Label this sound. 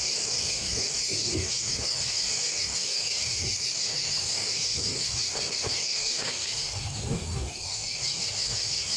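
cicada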